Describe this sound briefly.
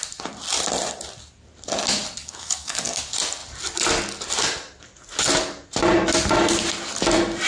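Kitchen scissors cutting through the crisp golden crust of a baked focaccia in repeated crunching snips, with the baking paper under it crinkling as the pieces are cut and moved. The cutting comes in runs with short pauses between them.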